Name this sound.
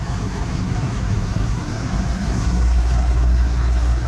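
diesel engine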